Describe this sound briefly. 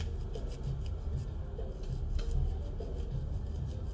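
Kitchen knife cutting through a lemon held in the hand: a scattered series of short, crisp clicks and snips over a low steady hum.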